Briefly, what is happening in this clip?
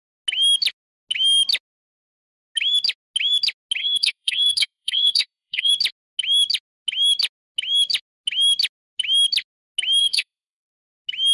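A prinia (prenjak) calling.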